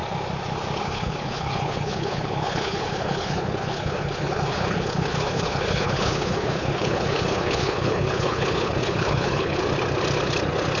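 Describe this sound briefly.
A Class 25 diesel locomotive's engine working as it hauls a train of coaches past, with the wheels clattering over the rails.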